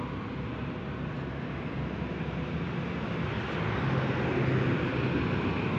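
A steady mechanical drone with a low hum, growing somewhat louder about three and a half seconds in.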